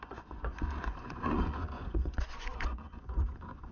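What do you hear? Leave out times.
Onboard sound of an unpowered soapbox cart rolling fast on asphalt: a continuous low rumble and wind rush on the camera microphone, with irregular knocks and rattles from the wheels and chassis over the road surface.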